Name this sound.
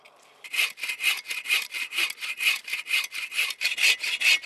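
bow saw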